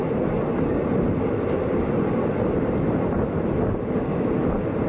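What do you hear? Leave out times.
Passenger train running, heard from aboard a carriage.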